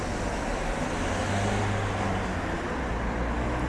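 Street traffic: a vehicle passes, loudest about one and a half seconds in, over steady road noise.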